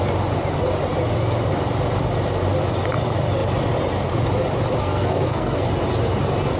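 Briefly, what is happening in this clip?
Outdoor ambience: a steady low rumble.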